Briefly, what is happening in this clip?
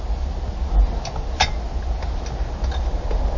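Scattered light clicks and knocks of hand work on the car's bare dashboard frame and heater housing, two of them sharper and louder, over a steady low hum.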